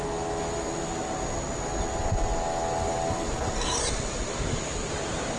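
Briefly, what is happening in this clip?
A steel trowel scraping and knocking as it works cement paste from a plastic tray into a Vicat mould.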